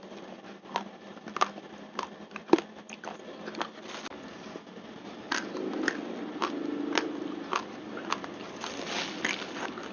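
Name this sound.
chewing rice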